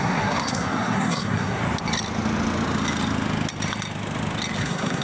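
An engine runs steadily throughout, with several sharp strikes of a garden hoe chopping into dry soil.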